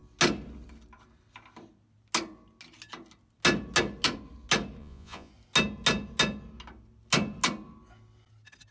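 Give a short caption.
Hammer striking the rust-seized rear brake pads in a 2007 Ford F-150's caliper bracket to knock them loose: a long series of sharp metal-on-metal blows with a ringing edge.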